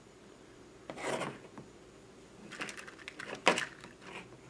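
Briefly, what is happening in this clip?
Rummaging through small parts for heat shrink tubing: irregular clicks, light clatter and short rustling scrapes.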